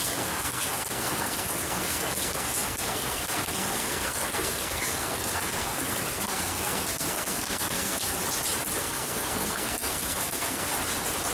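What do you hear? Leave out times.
Steady rain falling, with a constant hiss and many small drop ticks.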